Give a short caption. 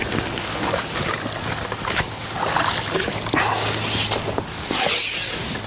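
A landing net is drawn in and lifted from the water, with scattered clicks and rustles of handling.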